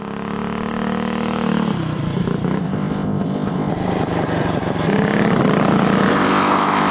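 Minibike engine running and revving, fading in at first, its pitch dropping about two seconds in and climbing again to a rising whine near the end.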